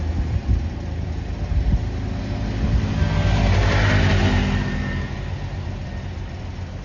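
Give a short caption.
A motor vehicle engine running in the background with a steady low rumble.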